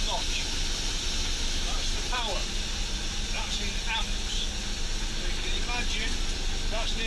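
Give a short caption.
Diesel locomotive engine running, heard from inside its cab, with a steady low rumble.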